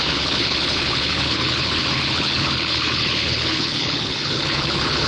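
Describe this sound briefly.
New Holland 480 Special tractor's three-cylinder diesel engine running steadily.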